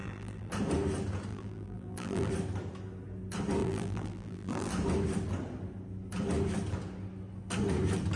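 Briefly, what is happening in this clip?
Roll-to-sheet cross cutting machine running over a steady motor hum.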